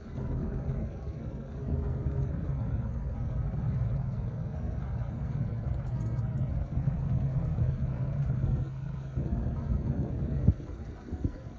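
Street noise with a steady low motor-like hum, which breaks off and changes about nine and a half seconds in.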